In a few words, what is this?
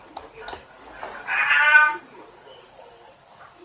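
cat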